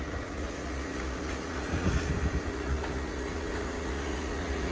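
LIGHT 'N' EASY robot vacuum cleaner running across a hardwood floor: a steady motor and fan hum with a few faint steady tones, and some brief low bumping about one and a half seconds in.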